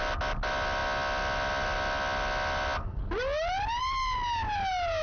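Police car siren cycling through its modes: a rapid on-off chopped tone for about a second, then a steady tone for about two and a half seconds, then after a short break a wail that rises and falls, over a low vehicle rumble.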